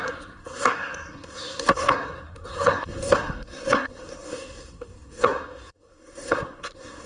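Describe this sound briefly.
Chef's knife chopping carrot on a wooden cutting board.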